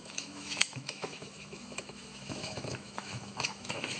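Small scattered taps, clicks and rustles of fingers pressing and turning a swollen phone battery on a wooden desk, over a faint steady hum.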